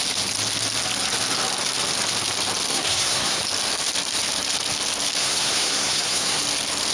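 Steady, even rushing hiss with a faint low hum under it.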